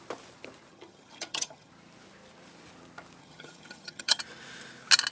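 A few sharp clicks and clatters as the new wiring loom and its connectors knock against the motorcycle's metal frame and handlebars while being fitted, the loudest near the end.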